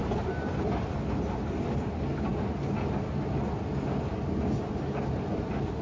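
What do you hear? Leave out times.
Steady mechanical rumble of an underground MRT station.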